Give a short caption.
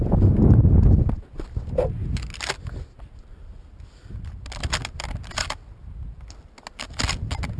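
A rapid string of pistol shots at steel targets, each hit answered by a ringing clang of steel.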